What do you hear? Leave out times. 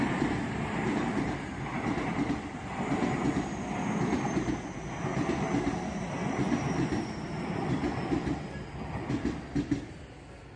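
A Tobu Tojo Line electric train passing over a level crossing: wheels clattering in a steady rhythm over the rail joints.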